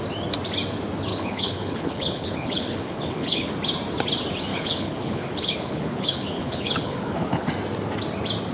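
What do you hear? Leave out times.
Insects chirping.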